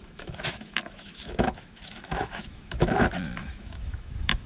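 Stone pestle grinding and knocking burnt lukan clam shells in a stone mortar, crushing them into lime powder. Irregular scraping and clinking crunches with sharp clicks, more continuous scraping in the second half.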